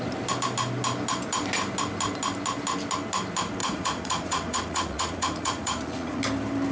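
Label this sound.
hand tool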